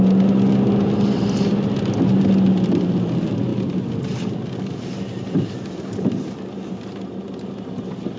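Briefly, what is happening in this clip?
Car engine and road noise heard from inside the cabin while driving slowly on a wet road.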